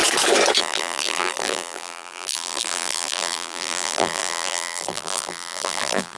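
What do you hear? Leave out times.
Clicks and knocks of a PVC pipe cutter being worked on a PVC condensate drain line.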